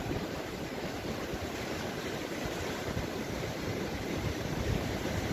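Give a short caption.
Shallow North Sea surf washing in over the sand around concrete pier pilings, a steady rush of water mixed with wind rumbling on the microphone.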